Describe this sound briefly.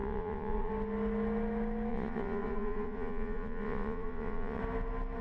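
Ferrari F430's V8 engine heard from inside the cabin, pulling hard at speed with its pitch climbing slowly.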